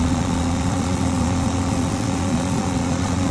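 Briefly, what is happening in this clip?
Case 1570 tractor's six-cylinder turbocharged diesel engine running steadily under load while pulling a five-bottom plow.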